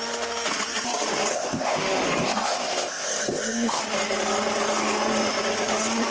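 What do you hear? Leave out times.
Hand-held electric stick blender pureeing boiled potatoes into mash. Its motor pitch keeps rising and falling as the blade works through the chunks.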